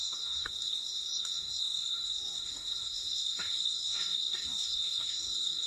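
A steady, high insect trill that pulses evenly. Over it come a few faint clicks from metal engine parts being handled as a round cover is fitted to the engine case.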